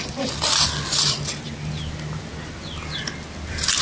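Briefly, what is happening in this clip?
A dog chewing and crunching on a lizard, in several bouts of crunches with short pauses between.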